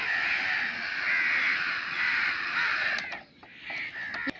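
Small geared DC motors of a toy RC tractor whirring for about three seconds, then stopping abruptly, followed by a couple of light clicks.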